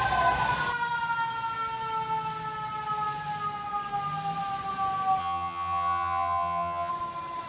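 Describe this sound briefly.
FDNY emergency vehicle sirens, several at once.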